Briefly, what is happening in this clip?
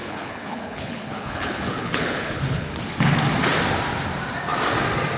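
Squash ball being struck by rackets and slapping off the court walls during a doubles rally.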